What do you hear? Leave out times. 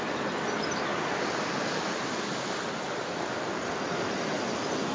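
Steady outdoor ambient noise, an even soft hiss with no distinct events.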